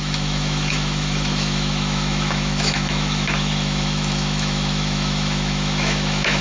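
A sharp click as a USB plug is pushed into the bridge board's socket, over a steady electrical hum. A few faint ticks follow, and another click comes near the end.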